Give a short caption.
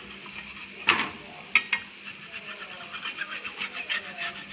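Spatula knocking and scraping on a dosa pan: a few separate sharp taps.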